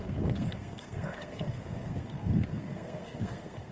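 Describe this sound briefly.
Wind buffeting the camera microphone over the rattle and clatter of a mountain bike rolling down a bumpy dirt trail, with scattered knocks.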